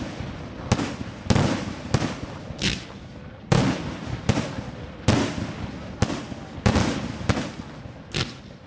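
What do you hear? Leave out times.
Daytime fireworks batteries firing smoke shells.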